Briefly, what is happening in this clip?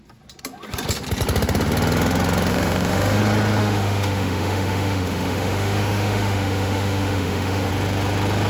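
Craftsman mower's Honda GCV single-cylinder engine pull-started on choke.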